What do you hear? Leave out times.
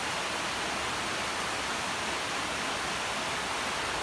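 Steady rain falling, an even hiss with no single drops, thunder or other events standing out.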